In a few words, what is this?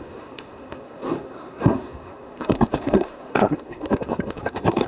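wooden boards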